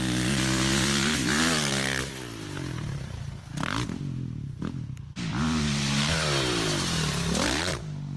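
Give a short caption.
A 450cc four-stroke motocross bike ridden hard at full throttle.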